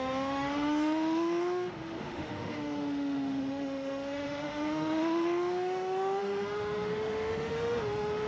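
BMW superbike's inline-four racing engine accelerating hard onboard, rising in pitch, with quick upshifts about two seconds in and again about eight seconds in. Wind rushes over the bike throughout.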